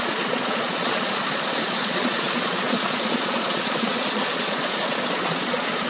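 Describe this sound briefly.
Steady rushing of water pouring through canal lock gates.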